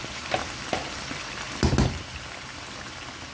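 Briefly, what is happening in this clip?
Pan of spinach, crab and meat stew simmering with a steady bubbling, and a few light clicks.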